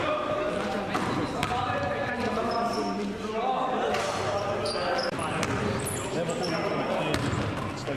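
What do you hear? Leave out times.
Live basketball game sound in a gym: a basketball bouncing on the hardwood court, sneakers squeaking in short high chirps, and players' voices calling out, all echoing in the hall.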